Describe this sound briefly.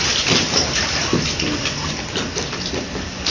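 Swimming-pool water lapping and sloshing around a floating pool lounger.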